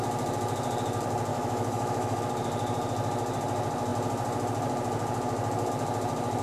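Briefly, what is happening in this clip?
AQUA AQW-GS70H 7.0 kg top-loading washing machine running its spin cycle: a loud steady motor hum with a whine.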